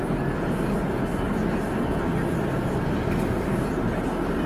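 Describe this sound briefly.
Steady running noise of a car heard from inside the cabin.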